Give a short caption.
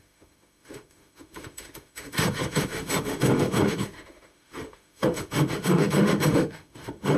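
Fine-toothed backsaw sawing back and forth in the wedge slot of a wooden tenon clamped in a vise, clearing leftover wood from the slot.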